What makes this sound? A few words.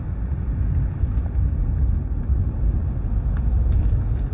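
footsteps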